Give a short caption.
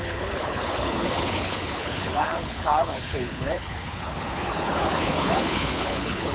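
Amtrak Superliner passenger train pulling away, its diesel locomotives and rolling cars giving a steady low rumble, with a few short high squeals and glides over it.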